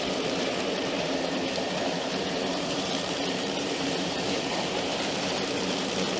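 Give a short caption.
Two walk-behind mulching lawn mowers, a Grin PM53A and an AS Motor 510 ProClip, running together as they cut grass side by side: a steady, loud motor hum with the hiss of the blades in the grass.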